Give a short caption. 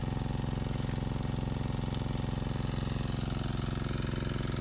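A small engine running steadily at an even speed.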